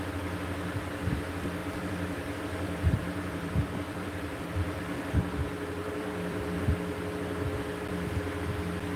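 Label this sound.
mechanical hum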